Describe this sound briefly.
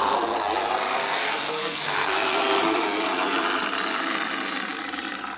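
N gauge model tank locomotive running along the track.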